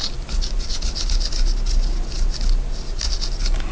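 Purple watercolour pencil scratching across embossed watercolour paper in a run of short, quick, light strokes as a butterfly's wings are coloured.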